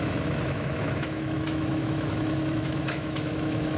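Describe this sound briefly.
Diesel engine of a Sumitomo tracked hydraulic excavator running loud and steady as the arm works, its note shifting up and down a little.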